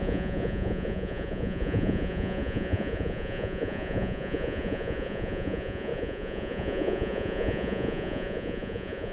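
Wind buffeting the microphone as a steady low rumble, over sea waves washing against shore rocks.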